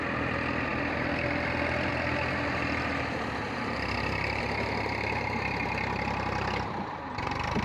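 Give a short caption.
Tafe 45DI tractor's diesel engine running steadily.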